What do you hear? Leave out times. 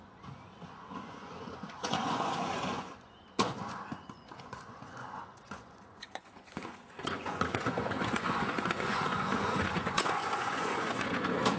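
Aggressive inline skate wheels rolling over stone paving slabs.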